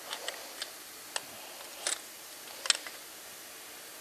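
Scattered light clicks and taps, about half a dozen at irregular intervals, from a hand handling hoses, fittings and connectors in an engine bay.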